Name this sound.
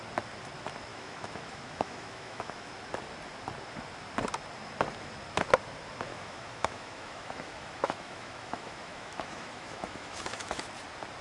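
footsteps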